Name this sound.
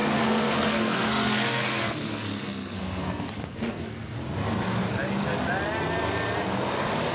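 race car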